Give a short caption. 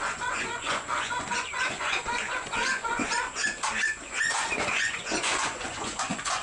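Newborn piglets squeaking in short, high chirps again and again, with scattered knocks from the pen.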